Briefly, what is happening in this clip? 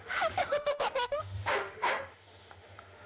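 A husky barking and yipping, many short calls in quick clusters with brief pauses between them.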